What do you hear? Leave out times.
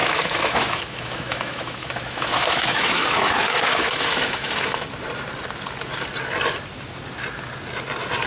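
Someone crawling through a crawl space, scuffing and crinkling against crumpled sheeting.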